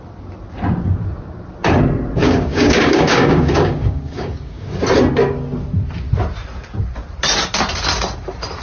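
Steel bandsaw blade of a Woodland Mills HM122 portable sawmill being handled: it is worked over the mill's wheels, then held in a big loop and folded into coils. The blade makes irregular metallic rattling and springy clatter, loudest about two and a half seconds in and again near the end.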